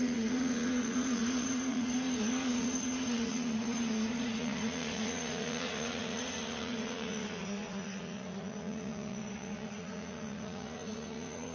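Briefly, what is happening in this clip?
Diesel pickup truck engine at full throttle under heavy load, pulling a weight-transfer sled.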